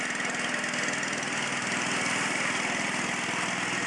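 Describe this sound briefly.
Garden tractor's small engine running steadily as the tractor drives across the lawn.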